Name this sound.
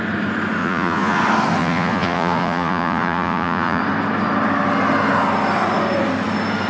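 road traffic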